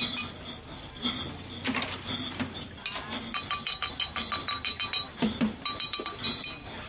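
A mechanism clicking rapidly and evenly, about six sharp clicks a second, for nearly four seconds starting about three seconds in, after a few scattered clinks.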